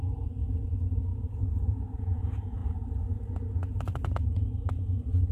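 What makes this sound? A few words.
rumble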